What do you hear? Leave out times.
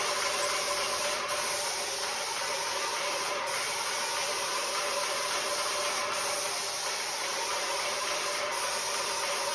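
Spray gun spraying onto glass: a steady, loud hiss of spray over the even hum of the sprayer unit feeding the hose.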